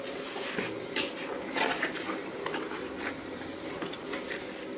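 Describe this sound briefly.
A cardboard retail box and its packing being handled and opened by hand: irregular taps, scrapes and crinkling rustles as the flaps are opened and the white packing inserts holding the drive are lifted out. A faint steady hum sits underneath.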